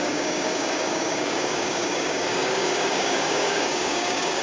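Vitamix countertop blender running at speed, blending basil, pine nuts, garlic and olive oil into a smooth pesto: a loud, steady whir with a faint whine in it.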